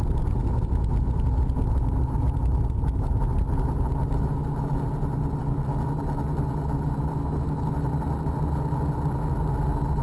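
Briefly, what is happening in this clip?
Electric motor and propeller of a radio-controlled model aircraft, picked up by its onboard camera, running steadily throughout. Its pitch shifts a couple of times.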